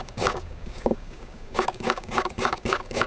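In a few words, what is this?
food preparation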